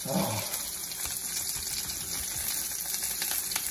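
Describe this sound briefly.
Onion halves and garlic sizzling steadily in hot oil and rendered chicken fat in a cast iron skillet, with small scattered crackles.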